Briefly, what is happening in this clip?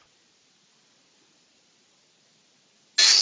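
A metal hammer strikes the homemade steel-tube dishing anvil: a quick flurry.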